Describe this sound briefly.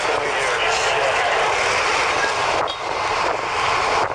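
An emergency vehicle siren wailing.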